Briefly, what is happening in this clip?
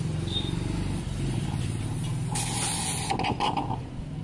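Gas torch burning steadily into a steel pot.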